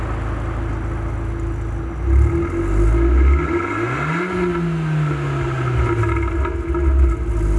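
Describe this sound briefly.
Abarth 500's turbocharged 1.4-litre four-cylinder through a UNICORSE aftermarket rear muffler.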